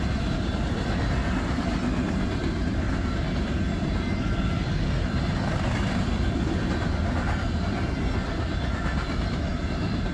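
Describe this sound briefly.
Loaded BNSF covered hopper cars of a grain train rolling steadily past: a continuous loud rumble of wheels on rail, with a few faint steady high tones over it.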